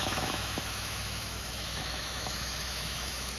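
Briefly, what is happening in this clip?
Cream poured from a carton into a hot cast-iron skillet, sizzling sharply as it hits the pan.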